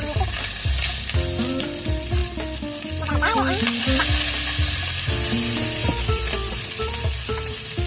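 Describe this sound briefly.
Salmon steaks sizzling in hot oil in a nonstick frying pan, with a spoon and spatula scraping and turning the fish.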